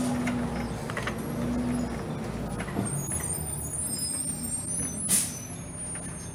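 Inside a 2006 Blue Bird Xcel 102 CNG transit bus: its John Deere 6081H engine droning, then easing off as the bus slows, the sound fading. A faint high brake squeal follows, and about five seconds in comes a short, sharp air-brake hiss.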